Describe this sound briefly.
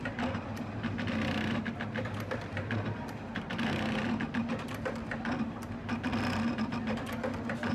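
Computerized pattern sewing machine stitching shoe-upper pieces clamped in a template: rapid needle strokes over a steady motor hum.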